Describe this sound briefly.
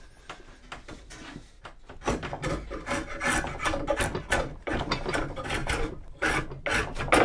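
Drawknife pulled in repeated strokes along a square length of wood clamped in a shave horse, scraping and shaving chips off the corners to work it toward an octagon.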